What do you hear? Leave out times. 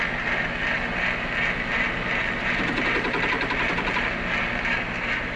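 Small benchtop metal lathe running steadily, its motor and drive giving a constant hum and whir.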